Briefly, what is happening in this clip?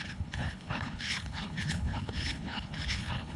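Bushcraft knife blade shaving strips off a green wooden pole: a run of short, irregular scraping strokes.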